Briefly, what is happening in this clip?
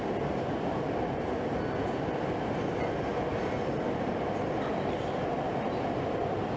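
Dalian Metro Line 1 train running at speed through a tunnel, heard from inside the car: a steady, even rumble of wheels on rails and tunnel noise.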